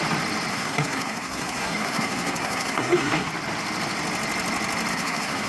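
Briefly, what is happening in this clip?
Diesel engine of a JCB 3DX backhoe loader running steadily, with a few short knocks scattered through.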